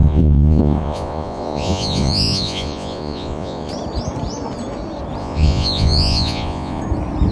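Small songbirds chirping in quick, repeated arching calls, in several bouts. Low rumbling bursts come and go under them, the loudest about half a second in.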